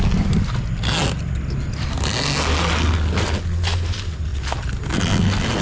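Zipper on the heavy-duty cover of an Adventure Kings rooftop tent being pulled open by hand, with the cover's fabric scraping and rustling in several rough strokes.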